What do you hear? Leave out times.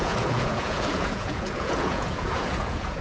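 Sea surf washing against reef rocks, with wind on the microphone.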